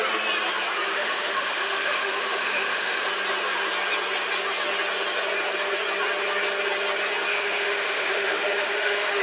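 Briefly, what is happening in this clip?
Steady hum and hiss of a small electric motor running.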